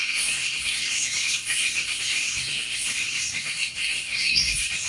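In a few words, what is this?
bird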